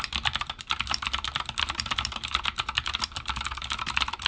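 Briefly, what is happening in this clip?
Continuous fast typing on a Keychron K14 mechanical keyboard with clicky Gateron Blue switches: a dense stream of sharp key clicks.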